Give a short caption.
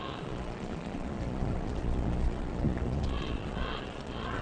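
A large bird calling in two runs of short, harsh calls.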